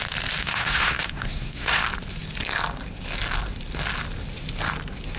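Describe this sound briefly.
Dry soap curls crunching and crackling as they are crushed and broken apart: an irregular run of sharp, crisp snaps.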